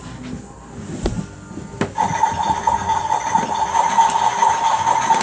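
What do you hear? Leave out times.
Toy washing machines running their spin cycle.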